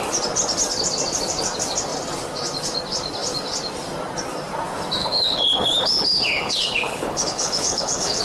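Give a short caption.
Oriental magpie-robin (kacer) singing.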